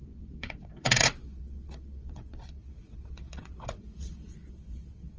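Two-euro coins being handled: light metallic clicks, one louder clatter about a second in, then a few scattered softer clicks.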